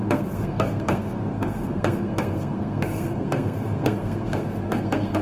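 Marker pen writing on a board: faint, irregular taps and short scratches of the tip as letters are drawn.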